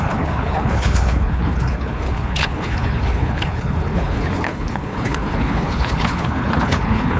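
A keyring with a car key fob jangling as a key is fitted into a front-door deadbolt and turned, giving a run of short metallic clicks and scrapes, over a steady low rumble.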